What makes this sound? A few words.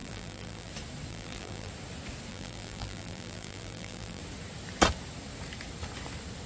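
knock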